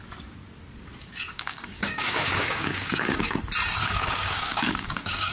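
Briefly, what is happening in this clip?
Bricks and broken brick rubble clinking and clattering as they are handled and dropped.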